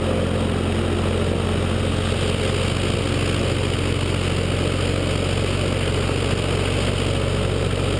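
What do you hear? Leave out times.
Ultralight trike's engine and pusher propeller running steadily at low power.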